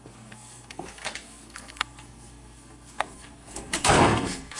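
An interior door being handled: scattered light knocks and clicks, then a louder rustling thump about four seconds in as the door is pushed open.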